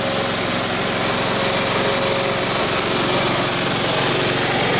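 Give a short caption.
Kohler Courage 18 hp engine of a Kubota T1880 riding mower running steadily, on its first run after its seized cylinder was freed with ATF; it runs smoothly, with plenty of compression.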